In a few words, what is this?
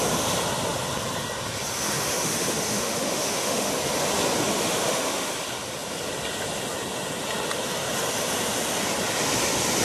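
ocean waves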